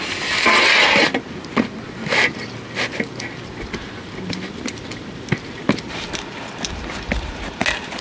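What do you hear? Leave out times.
Hands pressing and patting pizza dough out on a metal tray: scattered light taps and clicks.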